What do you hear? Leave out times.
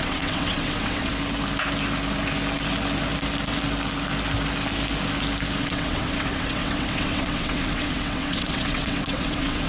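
Fried rice sizzling on a hot griddle pan.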